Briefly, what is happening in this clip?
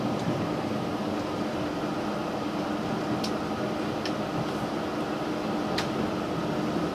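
Diesel engines of a JR Shikoku 2700-series tilting express railcar pulling away from the station, heard inside the carriage: the engine note climbs steadily as the train accelerates.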